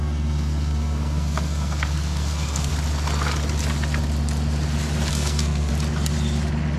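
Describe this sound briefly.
Yanmar compact excavator's diesel engine running steady under work, with scattered brief cracks and crackles of tree-top branches being pushed and stacked.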